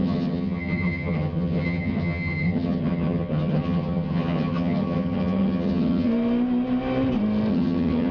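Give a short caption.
Citroën C2 R2 rally car's 1.6-litre four-cylinder engine heard from inside the cockpit at speed, its note climbing and dipping with throttle and gear changes.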